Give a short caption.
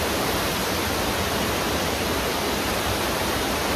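River water rushing steadily over rocky rapids and a small fall, an even, unbroken noise.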